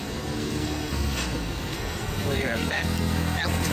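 Street traffic: a vehicle engine idling with a steady low hum, and a voice speaking indistinctly from about two and a half seconds in.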